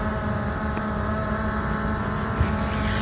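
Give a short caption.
DJI Mavic Pro quadcopter's propellers giving a faint, steady buzz as it circles in the air.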